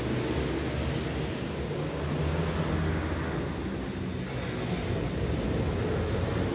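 Several small single-cylinder pit bike engines running and revving on a track, their overlapping engine notes rising and falling in pitch, inside a large indoor hall.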